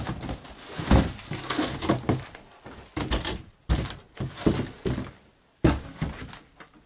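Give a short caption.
Irregular knocks, thunks and rustling as a Greenworks cordless electric snow shovel is handled, unboxed from its cardboard packaging and put together, with boots stepping on snow and a wooden floor. The shovel's motor is not running.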